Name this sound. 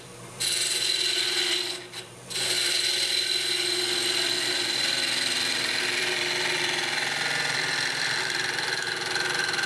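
wood lathe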